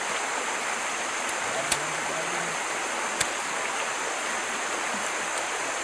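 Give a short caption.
Steady rushing of a flowing stream.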